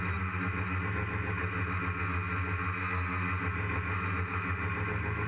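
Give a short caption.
Quadcopter's electric motors and propellers droning steadily in flight, heard close up from the camera mounted on the craft, with a slight wavering in pitch.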